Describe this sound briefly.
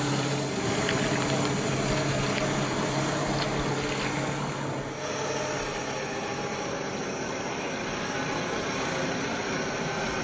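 1/10-scale RC crawler on an Axial SCX10 III chassis driving through water: a steady electric motor and gear whine over splashing and wet noise.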